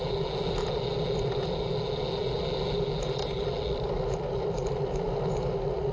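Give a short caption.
Steady, loud rushing of wind and road noise on a bicycle-mounted camera riding along a busy road.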